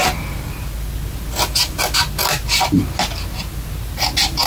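Small scissors snipping notches into cardstock: a run of short, quiet snips starting about one and a half seconds in, then a few more near the end.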